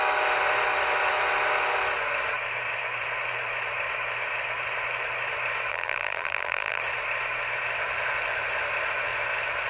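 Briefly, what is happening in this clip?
Model train running on its layout: a steady rattle of the motor and wheels rolling on the track, with a low hum beneath.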